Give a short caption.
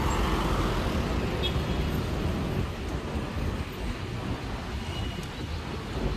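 Road traffic noise.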